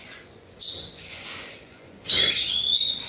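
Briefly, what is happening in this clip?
A young tico-tico (rufous-collared sparrow) calling.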